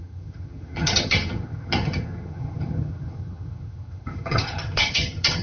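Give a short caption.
Ratchet wrench clicking in short spells, with metal clinks, as the screw of a leaf-spring spreader is cranked to open the spring for new shackles.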